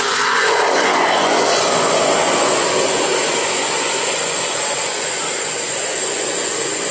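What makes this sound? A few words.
vehicle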